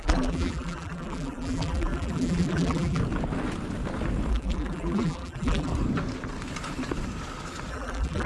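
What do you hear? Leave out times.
Mountain bike riding down a dirt trail: a steady rumble and rattle of tyres and bike over the ground.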